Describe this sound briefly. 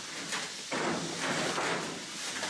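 Continuous rustling and scuffing with many small knocks: protective suits rubbing and footsteps over loose debris as the wearer moves through the room.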